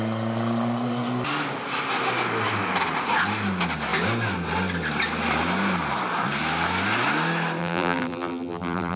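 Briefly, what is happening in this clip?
Škoda Fabia turbodiesel rally car's engine driven hard on the stage, its pitch climbing and falling over and over with gear changes and lifts as the car accelerates, brakes and passes by.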